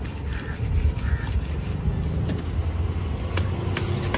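A motor vehicle engine running by as a low rumble, with a few sharp clicks and scrapes near the end from a knife cutting through the scales and skin of a large catla fish.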